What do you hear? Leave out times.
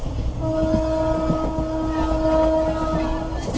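Express train running at speed on an electrified line, the coach rumbling steadily.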